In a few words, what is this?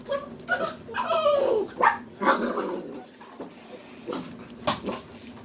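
dog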